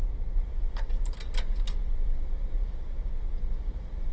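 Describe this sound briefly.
A steady low hum.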